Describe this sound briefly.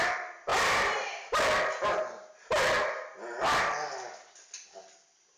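Doberman barking loudly, about ten barks in quick succession.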